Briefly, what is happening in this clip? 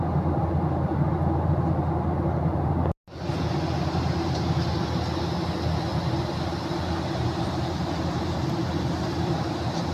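Steady cabin noise of a Boeing 737-800 in flight, a low rumble of its CFM56 engines with airflow hiss, heard from a window seat.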